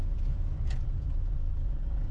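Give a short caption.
Steady low rumble of a car's engine and tyres, heard from inside the cabin while driving.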